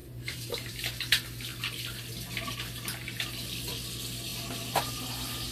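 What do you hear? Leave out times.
Tap water running into a sink as small dialysis-machine parts (filter and O-ring holder) are rinsed by hand to wash off leftover bicarbonate and acid. A few light clicks of the parts being handled, over a steady low hum.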